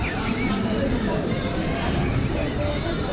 Simatelele, Binga, Zimbabwe - Sounds near the school grounds...
… I walked off a bit from the meeting of the women, towards the school… midday sounds from the street, from a nearby borehole, and from the school grounds...